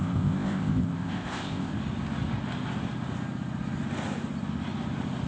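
A small engine of concrete-pouring site machinery running steadily at an even speed, a low, constant drone.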